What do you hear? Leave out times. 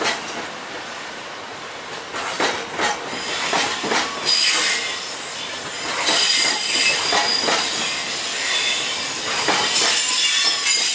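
Freight train's bogie coal hopper wagons rolling past, wheels knocking over the rail joints in a string of clacks.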